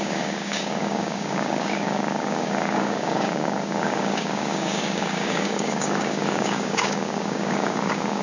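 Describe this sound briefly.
Kittens purring steadily while nursing, with a few soft clicks scattered through.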